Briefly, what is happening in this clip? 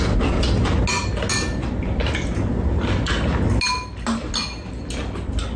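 Metal spoons and chopsticks clinking and scraping against ceramic bowls during a meal: irregular sharp clinks, some leaving a brief ringing note.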